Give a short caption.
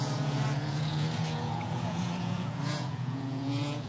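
Several 1600 cc banger racing cars running around a short oval track, their engines overlapping and rising and falling in pitch as they accelerate and pass.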